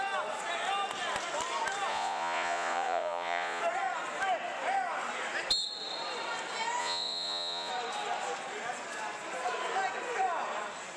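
Wrestling shoes squeaking repeatedly on the mat as the wrestlers shuffle and hand-fight, over the murmur of a gym crowd. Three short high whistle blasts sound, near the start, about halfway, and a second or so later, with a sharp click just before the second.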